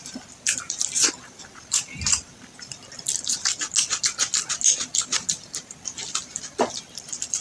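Wet chewing and lip-smacking from a mouthful of rajma and rice: irregular runs of short, soft mouth clicks, busiest about three and a half to four and a half seconds in.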